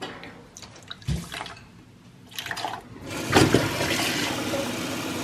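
A few light knocks from handling, then, a little past halfway, a kitchen tap starts running, filling a plastic measuring jug with water.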